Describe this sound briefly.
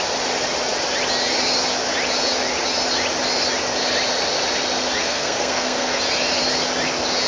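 Outdoor ambience of insects chirping in repeated pulsing bursts, with faint short calls that rise and fall in pitch and a steady low hum underneath.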